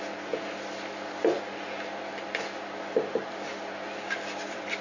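A wooden spatula folding wet, sticky no-knead bread dough in a mixing bowl, knocking sharply against the bowl several times, loudest about one and a half seconds in.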